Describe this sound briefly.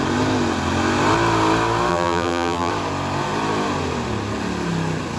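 Modified pulling tractor's engine running at full throttle under load while dragging a sled, its pitch wavering up and down as the engine speed rises and falls.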